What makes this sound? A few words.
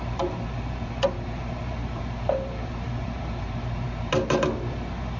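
spoon on pot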